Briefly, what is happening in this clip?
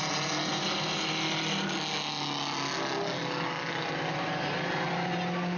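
Hornet-class race car engines running hard around a dirt oval, their pitch rising and falling over and over as the cars accelerate out of the turns and lift going in.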